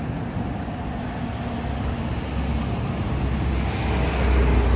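Road traffic noise, a steady rumble from passing vehicles, swelling louder about four seconds in as a vehicle goes by.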